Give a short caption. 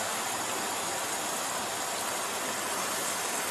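Steady hiss from the pot of chicken cooking over the stove.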